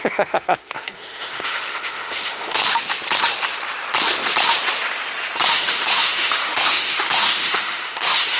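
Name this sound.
rifle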